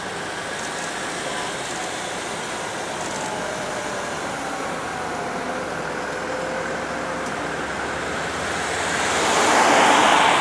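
Road traffic moving through an intersection: a steady hum of engines and tyres with faint engine tones, then a car passing close by, swelling to its loudest about nine and a half seconds in and fading.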